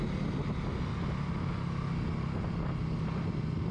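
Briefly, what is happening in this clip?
Suzuki Raider 150 Fi's single-cylinder engine running at a steady, even speed while cruising, with wind rushing over the helmet-mounted microphone.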